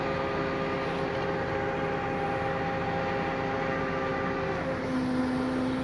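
Tow truck's hydraulic winch running under load over the idling truck engine, a steady mechanical whine with several held tones that shift lower about four seconds in.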